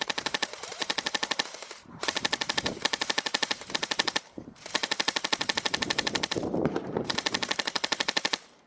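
An HPA airsoft light machine gun, a Classic Army Stoner run by a PolarStar Jack engine, firing full auto in five bursts of about one to two seconds each: rapid, even pneumatic shot clicks with short pauses between them.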